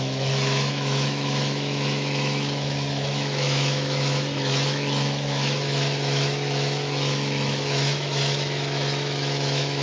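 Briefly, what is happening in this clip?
M35A2 deuce-and-a-half military truck's turbocharged multifuel diesel engine running steadily.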